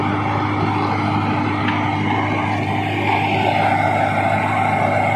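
Self-loading concrete mixer's diesel engine running steadily, with a high whine over it that grows a little stronger about halfway through.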